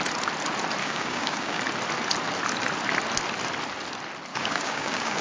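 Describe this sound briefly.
Steady rain with many small drop ticks.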